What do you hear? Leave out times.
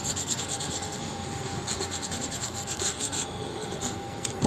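Graphite pencil shading on paper: faint, repeated back-and-forth scratching strokes that come and go as the blocks of a drawn scale bar are filled in.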